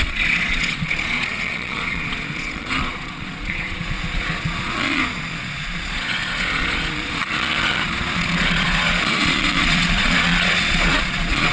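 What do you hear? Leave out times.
Dirt bike engine revving up and falling back again and again as it is ridden hard around a motocross track, heard from a helmet camera with wind rushing over the microphone.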